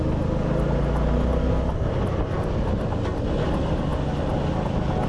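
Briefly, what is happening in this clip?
Suzuki V-Strom motorcycle engine running steadily while riding.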